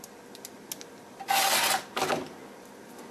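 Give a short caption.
Small scattered clicks and rustles of hands handling a plastic pluggable screw-terminal block and stepper-motor wires.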